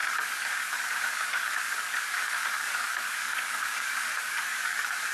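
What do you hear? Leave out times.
Steady analog static: an even hiss over a faint low hum, with scattered crackles.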